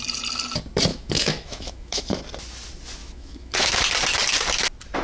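Water running from a tap, then a bottle being handled: several sharp clicks and knocks, and a louder rush of noise lasting about a second from about three and a half seconds in.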